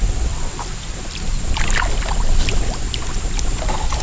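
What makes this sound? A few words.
wind and water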